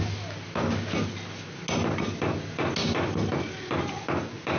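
Butcher's cleaver chopping goat meat and bone on a wooden log chopping block: about ten sharp chops, spaced out at first and coming faster in the second half.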